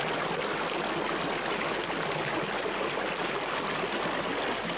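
Small creek running over rocks: a steady rush of flowing water that cuts off abruptly near the end.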